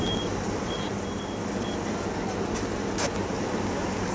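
Large crane's diesel engine running steadily, with a few short, high-pitched warning beeps in the first two seconds and a single sharp click a little past three seconds in.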